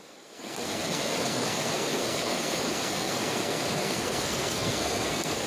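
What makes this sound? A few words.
stream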